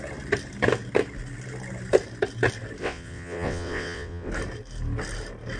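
Beyblade Zero-G attack-type spinning top (Thief Phoenic E230GCF) whirling around a plastic stadium, clacking against the bowl in irregular sharp knocks that come several a second at first and get fainter after about three seconds. Its lively, aggressive movement is what marks it as an attack-type top.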